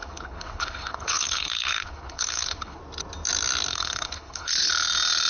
Sound effects > Objects / House appliances
CLOCKMech-Blue Snowball Microphone, MCU Timer, Winding, Bell Ringing Nicholas Judy TDC
A timer winding, then bell ringing.
Blue-brand, Blue-Snowball, ring, timer, wind